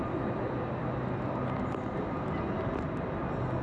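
Railway station platform ambience under an arched train-shed roof: a steady low hum from the trains standing at the platforms, with background voices and a couple of sharp clicks about two and three seconds in.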